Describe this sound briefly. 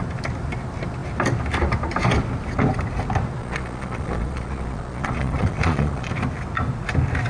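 Hard plastic dashboard bezel parts being handled and worked apart by hand: scattered, irregular small clicks and knocks over a low steady background hum.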